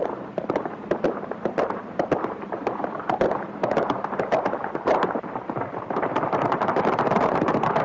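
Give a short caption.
Horses galloping on hard ground.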